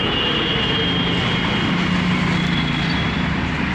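Traffic on a busy street: a steady noise of passing cars and motorbikes, with a thin high-pitched tone that sounds for about three seconds.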